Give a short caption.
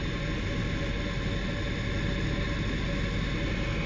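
Turner T40 light aircraft's piston engine and propeller running steadily in flight, heard from inside the cockpit.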